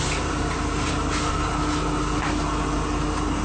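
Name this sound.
clicks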